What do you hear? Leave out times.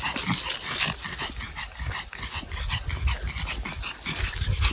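A Pekingese breathing heavily as it hurries along, with footsteps crunching through dry fallen leaves and a dense run of crackles.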